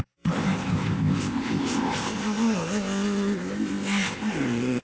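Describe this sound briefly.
Small youth dirt bikes racing, several engines at once, their pitch rising and falling as the riders throttle on and off.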